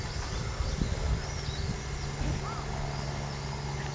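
Outdoor ambience: faint short bird chirps over uneven low rumbling on the microphone, with a steady low hum setting in about halfway through.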